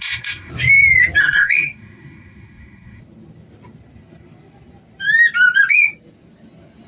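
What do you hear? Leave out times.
Female white-rumped shama (murai batu) calling.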